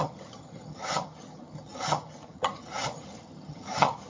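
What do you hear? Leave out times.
A kitchen knife peeling a potato by hand, with faint scraping and small clicks.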